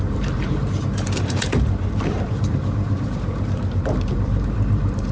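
Boat motor idling with a steady low hum, and one sharp click about one and a half seconds in.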